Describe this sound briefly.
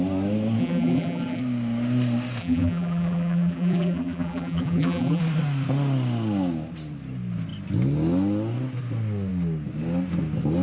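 Maruti Suzuki Gypsy's petrol engine revving hard and falling back again and again as it drives through deep mud.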